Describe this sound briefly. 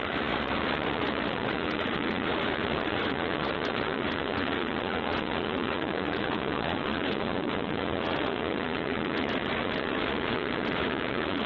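Cockpit noise of a single-engine light aircraft in cruise flight: the propeller engine runs steadily and loud, with wind rush over the cabin.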